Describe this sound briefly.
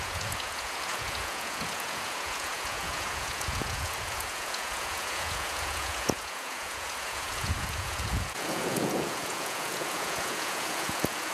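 Heavy rain falling steadily.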